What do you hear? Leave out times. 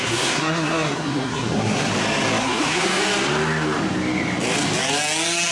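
Several dirt bike engines racing on an indoor flat track, revving up and down again and again as riders shift and brake through the turns.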